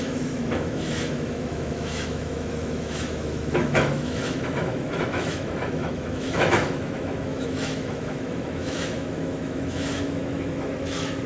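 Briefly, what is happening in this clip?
Caterpillar tracked excavator working, its diesel engine and hydraulics running with a steady hum as the bucket digs soil. Frequent short clanks and knocks from the bucket and tracks.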